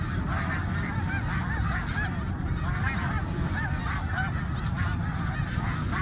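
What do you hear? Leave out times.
A large flock of snow geese calling all at once, a dense, unbroken din of overlapping honks.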